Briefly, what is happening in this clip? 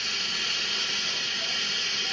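Steady loud hiss of steam escaping from a Chinese C2 0-8-0 narrow-gauge steam locomotive that is in steam.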